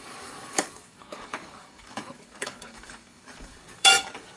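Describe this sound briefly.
Kitchen dishes and metal utensils clattering: a run of small clicks and clinks.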